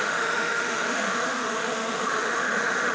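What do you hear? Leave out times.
Gardena PowerJet cordless battery leaf blower running steadily: a constant rush of air with a whine from the fan.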